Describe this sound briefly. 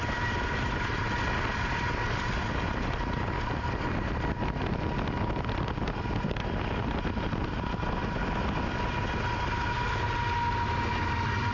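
Diesel freight locomotives running at speed, a loud, steady rumble with a thin, steady whine above it.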